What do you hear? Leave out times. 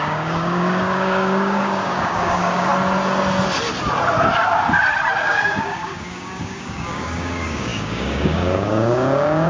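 A rally car being drifted on tarmac: the engine revs up and down again and again as it slides, with tyres squealing and skidding.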